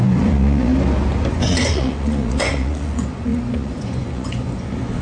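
Metal spoon clinking against a ceramic bowl while eating, two sharp clicks a little under a second apart near the middle, over a steady low hum.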